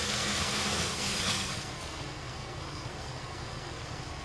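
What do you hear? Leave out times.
Kitakinki Tango Railway diesel railcar pulling into the station.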